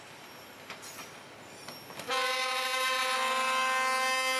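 Passenger train approaching with a low rumble, then its horn sounds a long blast from about halfway in. The horn stops briefly near the end and sounds again.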